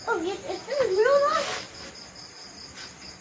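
Crickets chirping in a steady, rapid pulse throughout. From about half a second to one and a half seconds in, a high voice makes a short rising-and-falling vocal sound, louder than the crickets.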